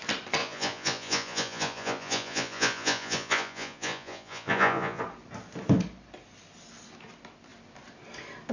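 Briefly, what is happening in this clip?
A tarot card deck being shuffled by hand.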